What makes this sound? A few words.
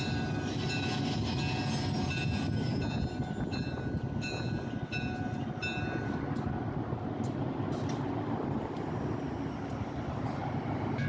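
train horn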